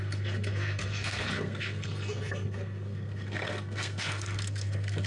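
Small hard items and packets rattling and clicking while a cupcake baking kit is unpacked and sorted, over a steady low hum.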